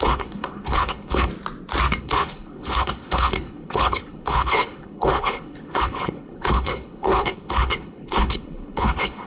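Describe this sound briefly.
Chinese cleaver chopping green onions on a wooden cutting board.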